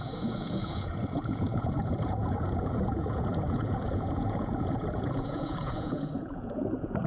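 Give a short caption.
Scuba diver breathing through a regulator underwater.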